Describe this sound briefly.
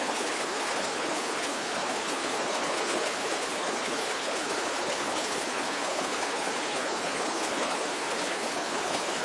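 A river rushing over rapids: a steady, even rush of water with no breaks or changes.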